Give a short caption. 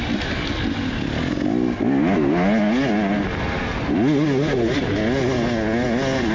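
Dirt bike engine at race pace, its pitch rising and falling again and again as the throttle is opened and closed, heard from a helmet-mounted camera.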